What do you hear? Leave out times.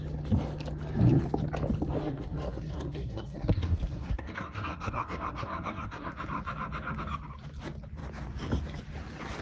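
English springer spaniel mother panting heavily while licking her newborn puppy, with irregular wet licking and smacking sounds.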